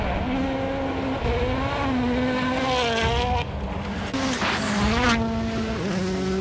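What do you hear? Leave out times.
World Rally Car engines at full throttle on loose-surface stages, the pitch climbing and dropping again and again through gear changes.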